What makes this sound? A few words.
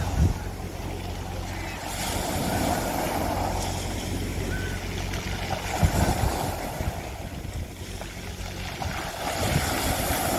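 sea waves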